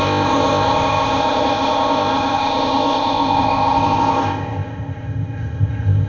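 Railway locomotive air horn sounding one long blast of several notes at once, the warning for the level crossing, which cuts off suddenly near two-thirds of the way through; a lower rumble of the approaching train goes on after it.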